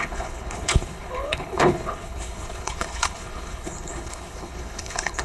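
Sharp clicks and knocks of VIC-1 intercom cables, connectors and a headset being handled, the loudest about one and a half seconds in, followed by a few lighter ticks.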